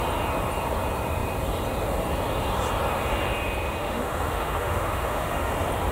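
Business jet's rear-mounted turbofan engines running at a distance, a faint steady hum with a thin high whine.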